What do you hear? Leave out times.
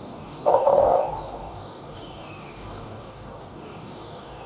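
A woodpecker drumming on a pole.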